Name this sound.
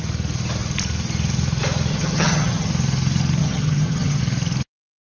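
engine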